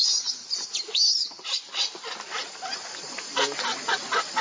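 Baby monkey screaming in a series of short, high-pitched squeals while its mother holds it down on the ground: distress cries.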